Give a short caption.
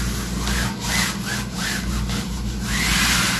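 Damp cloth wrapped on a wooden broom being wiped over wallpaper, a soft rubbing swish that rises and falls with each of several strokes.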